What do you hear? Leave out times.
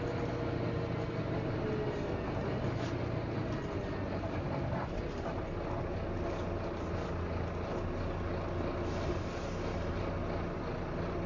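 Volvo B9TL bus heard from inside the passenger cabin.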